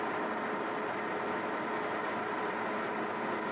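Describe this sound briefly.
Large steel pot of hot-pot soup at a hard boil on the stove: a steady rushing noise with a faint hum through it.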